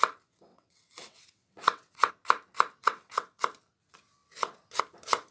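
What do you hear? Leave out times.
Kitchen knife chopping an apple into small pieces on a cutting board.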